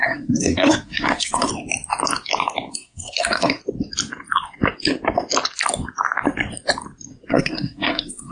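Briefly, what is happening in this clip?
Close-miked biting and chewing of a green tea chocolate ice cream bar, with irregular, rapid crunching of the frozen bar.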